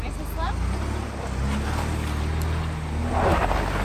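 Ford Bronco engine running at low speed, a steady low hum, with faint voices in the background.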